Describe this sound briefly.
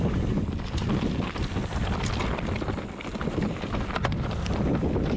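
Mountain bike descending a loose rocky trail: wind buffeting the camera microphone over tyres rolling on stones, with frequent scattered clicks and rattles from the bike and the rocks.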